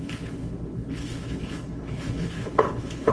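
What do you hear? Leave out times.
Thin plastic cling wrap rustling and crinkling as it is handled and stretched over a baking sheet of dough balls.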